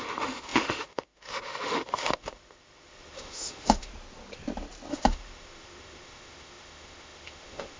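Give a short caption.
Car-stereo wiring harness wires being handled close to the microphone.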